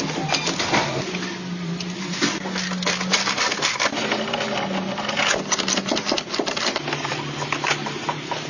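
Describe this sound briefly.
Hand tools clicking, tapping and scraping on the metal and plastic parts of an old car as its dashboard and window trim are pried apart: an uneven run of sharp clicks and rattles.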